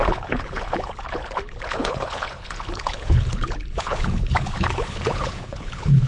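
Lake water splashing and dripping beside a canoe as a small brook trout is handled in a landing net and let go over the side, with scattered small clicks and knocks.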